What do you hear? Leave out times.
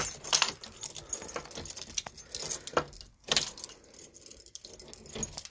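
A bunch of keys jangling and clinking in irregular bursts.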